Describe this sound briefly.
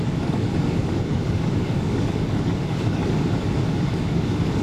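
Steady cabin rumble of a Boeing 777-200ER airliner on approach through cloud: engine and airflow noise heard from inside the passenger cabin.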